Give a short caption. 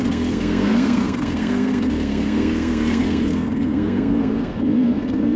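Enduro dirt-bike engine running steadily under load while ridden.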